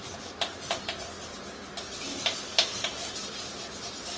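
Chalk writing on a blackboard: a string of short, sharp, irregular clicks as the chalk strikes and strokes the board.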